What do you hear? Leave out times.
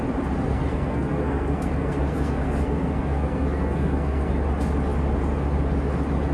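Steady cabin noise of an Airbus A320 in flight, heard from inside the cabin: an even engine and airflow roar, deepest and strongest in the low rumble, unchanging throughout.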